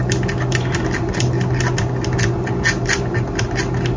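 Quick, short scraping strokes of a small hand tool taking a bit of copper off for a solder joint, heard as a run of irregular small clicks and scratches over a steady low hum.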